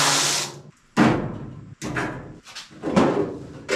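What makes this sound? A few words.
power drill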